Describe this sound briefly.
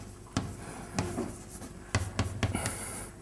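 Chalk writing on a blackboard, faint: a run of sharp taps and short scratches.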